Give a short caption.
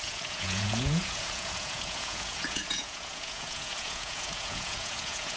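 Flaked red herring, onion and sweet peppers sizzling as they fry in a frying pan, stirred with a fork.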